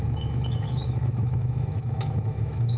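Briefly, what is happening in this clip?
ATV engine running steadily and loud, heard close up from the machine itself as it climbs and rides a dirt trail.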